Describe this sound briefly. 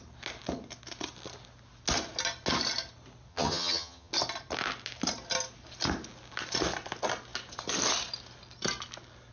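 Heavy boots stamping and grinding on the broken pieces of an old tube radio on a concrete floor.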